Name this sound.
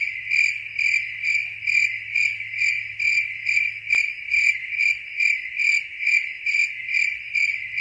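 cricket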